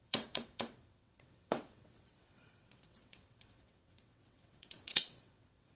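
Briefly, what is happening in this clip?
A few sharp plastic clicks and knocks from handling a paint bottle and its cap.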